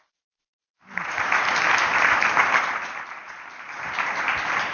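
Audience applauding, starting about a second in after a moment of dead silence; the clapping dips briefly and then picks up again.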